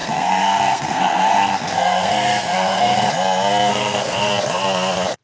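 Stihl chainsaw ripping lengthwise along a log, running at high revs under cutting load. Its pitch dips and recovers about twice a second as the chain bites into the wood. It cuts off suddenly near the end.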